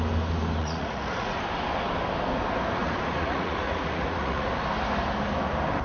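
Steady, even outdoor background noise with no clear single source, and a short faint chirp about a second in.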